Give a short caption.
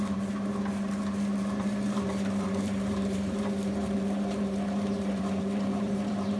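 Electric jowar roti maker running: its motor hums steadily as the platter turns under the steel roller, pressing a ball of dough into a thin roti.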